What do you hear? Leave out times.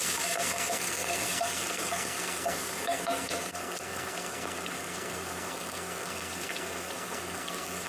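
Garlic and onion sizzling in hot oil in a wok while a wooden spatula stirs and knocks against the pan.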